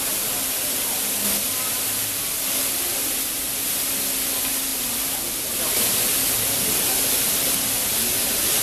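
Heavy rainwater pouring off the platform roof in sheets and splashing onto the flooded platform: a steady, hissing rush of water.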